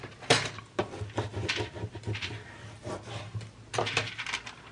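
Paper rustling and light taps and clicks as hands handle and press down glued papers on a craft table, at irregular intervals.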